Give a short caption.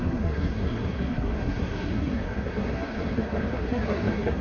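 Coal hopper cars of a freight train rolling past: a steady rumble with the clickety-clack of steel wheels on the rails.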